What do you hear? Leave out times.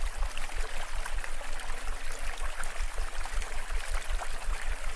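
Steady rushing water sound like a flowing stream, with a deep low hum beneath it that pulses quickly and evenly.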